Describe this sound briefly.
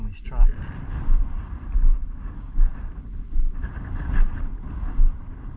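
Wind buffeting the microphone and tall dry grass swishing as a person walks through it.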